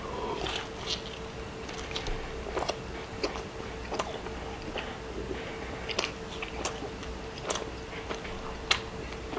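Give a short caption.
A person biting and chewing a thick piece of grilled steak close to the microphone: irregular, wet mouth clicks and smacks. A faint steady hum runs underneath.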